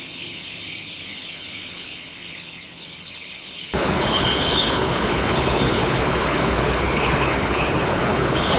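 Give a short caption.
Edited ambient sound.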